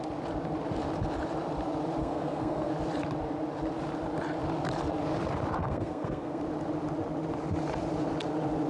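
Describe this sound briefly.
Dense, steady buzzing of a swarm of wild giant honeybees flying around their open comb, stirred up by smoke from a leaf torch, with scattered faint ticks.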